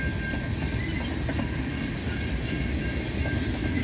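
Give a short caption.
Freight cars rolling slowly past: a steady low rumble of steel wheels on rail, with faint clicking and a thin, steady high-pitched wheel squeal running underneath.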